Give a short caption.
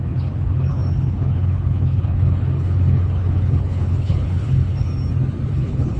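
A steady low mechanical hum, like an engine or machinery running.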